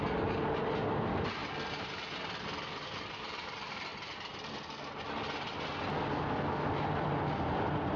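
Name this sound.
factory machine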